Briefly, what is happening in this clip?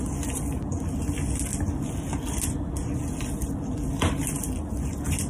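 Hands mixing and squeezing soft bread dough in a stainless steel bowl.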